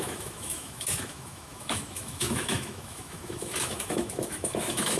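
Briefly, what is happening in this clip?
Irregular light clicks, taps and scraping of electrical wires being handled and pushed into a breaker panel, with a few sharper ticks where wire or tool strikes the panel's metal.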